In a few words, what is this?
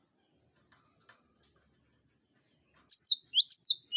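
tit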